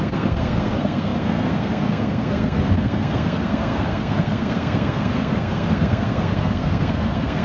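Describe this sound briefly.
Steady in-flight drone of aircraft engines and rushing air, heard from aboard the refuelling tanker aircraft, with no clear rotor beat.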